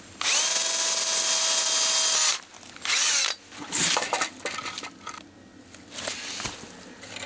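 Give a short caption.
Cordless drill drilling pilot holes into a stone wall.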